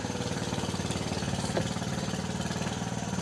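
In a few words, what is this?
boat engine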